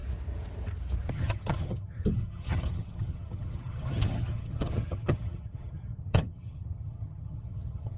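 Sleeping bags and bedding handled and shifted inside a capped truck bed: fabric rustling with scattered knocks and bumps against the wooden platform, the loudest thump about two and a half seconds in and another sharp knock about two thirds of the way through.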